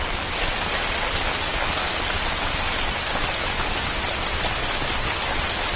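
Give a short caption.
Steady rain falling, a constant even hiss of drops with a low rumble underneath.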